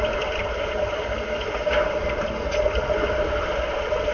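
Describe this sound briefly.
Underwater ambience in a swimming pool, heard through a submerged camera: a steady muffled hum and rumble of water, with a few sharp clicks and knocks scattered through it.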